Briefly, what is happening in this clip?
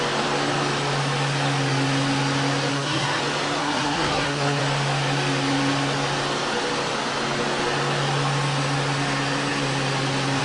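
Vintage Hoover Caddy upright vacuum cleaner running on carpet: a steady motor hum with rushing suction noise, the hum dipping briefly a couple of times as the vacuum is pushed and pulled across the floor.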